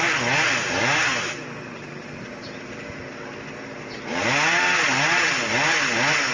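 Two-stroke chainsaw cutting tree branches, its engine pitch rising and falling under load. About one and a half seconds in, it drops to a quieter idle for nearly three seconds, then revs up and cuts again.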